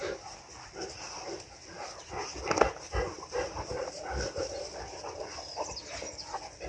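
Boerboel dogs making short vocal sounds as they play-wrestle, a string of brief grunts and yaps, loudest about two and a half seconds in.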